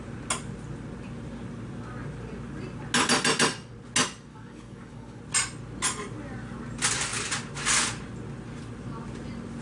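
Metal spoon clinking and scraping against a baking pan and a bowl as meatballs in sauce are spooned out: a single click early, a quick run of four or five clinks a little past three seconds in, a few single clinks after, and two longer scrapes near the end.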